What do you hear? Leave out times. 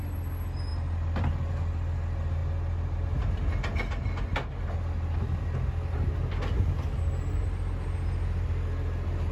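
Dennis side-loader garbage truck's diesel engine running as it pulls up to the kerb, its hydraulic arm lifting and tipping wheelie bins into the hopper, with a series of sharp clanks and knocks.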